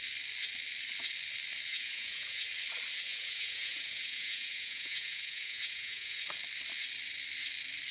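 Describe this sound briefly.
Insects in the forest buzzing steadily in a high-pitched chorus with a slight even pulse.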